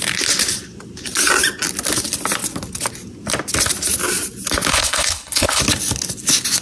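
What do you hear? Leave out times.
Sheet of paper rustling and crinkling as hands fold it lengthwise into a long strip and press the creases flat, in irregular bursts with a few sharp crackles.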